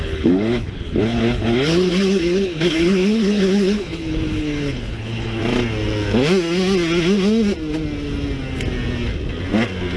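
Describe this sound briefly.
Husqvarna enduro motorcycle engine under way, its pitch climbing and dropping again and again as the throttle is opened and closed, heard from the rider's helmet camera.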